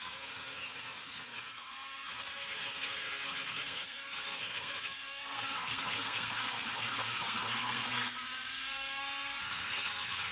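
A high-speed rotary grinding tool running with its bit cutting into the intake port of an Echo CS-670 chainsaw cylinder, porting the two-stroke cylinder. The grinding is steady and high-pitched, dipping briefly a few times as the bit eases off the metal.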